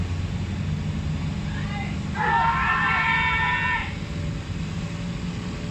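A cricket fielder's shout, loud and high-pitched, lasting about a second and a half from about two seconds in, over a steady low rumble.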